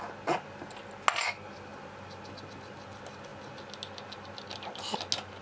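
Metal-on-metal clinks as an adjustable spanner works the steel locknut at the back of a dividing head's spindle, with a few sharper clicks in the first second and a half. This is followed by a run of light ticks as the loosened nut is spun off its thread by hand.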